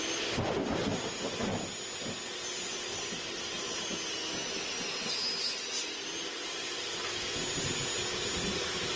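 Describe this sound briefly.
Heavy rain falling steadily, with a few knocks.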